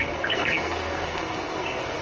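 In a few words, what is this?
bird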